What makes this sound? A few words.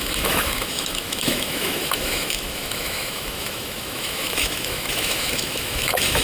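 handling noise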